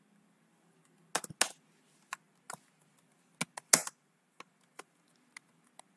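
Typing on a computer keyboard: a run of irregular key clicks, starting about a second in.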